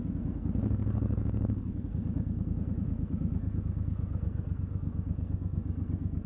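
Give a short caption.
Triumph Scrambler 1200 XC's 1200 cc parallel-twin engine heard from the rider's seat, running at low speed in traffic with several short pulls on the throttle and lower, quieter running between them.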